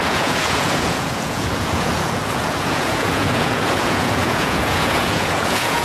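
Steady wind buffeting the microphone over the wash of small waves around a kayak on open sea.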